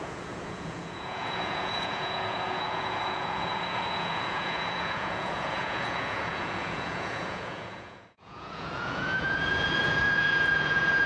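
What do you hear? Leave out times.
Boeing 747-400 freighter's four jet engines running with a steady high whine.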